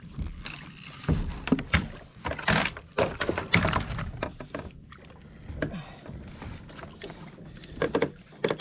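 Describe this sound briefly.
Repeated knocks and thumps on and around a plastic sit-on-top kayak, with water sloshing against the hull.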